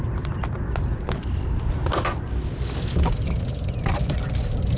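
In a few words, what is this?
kayak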